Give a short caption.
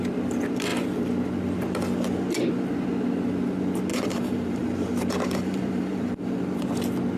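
Slime being handled: a dense run of small crackling clicks and pops as a layer of foam-bead slime is peeled and pressed. Later come sparser squishes and clicks from clear slime over a faint steady hum.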